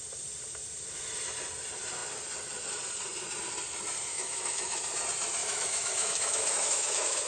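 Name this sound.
model steam locomotive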